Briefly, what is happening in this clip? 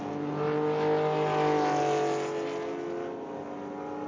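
Porsche 911-derived racing cars, turbocharged 935s among them, passing one after another at speed. Their flat-six engines rise and fall in pitch through the gears in repeated swells as each car goes by.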